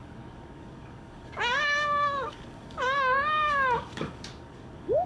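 A cat meowing: two long, drawn-out meows about a second each, then a short rising chirp-like call near the end.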